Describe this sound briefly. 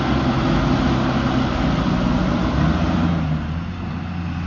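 Heavy diesel engines of a JCB backhoe loader and a loaded dump truck running under load as the backhoe's front bucket pushes the truck, the engine note rising and falling.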